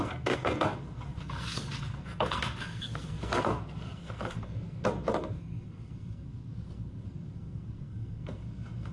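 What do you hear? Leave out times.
Clear plastic packaging tray and glass pieces handled on a table: scattered clicks, plastic crackles and light knocks, over a low steady hum.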